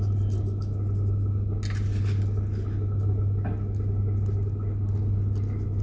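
Sesame seeds sprinkled by hand onto egg-washed dough sticks in a nonstick baking tin: faint, scattered ticks as the seeds land, with a brief rustle about one and a half seconds in. A steady low hum runs underneath.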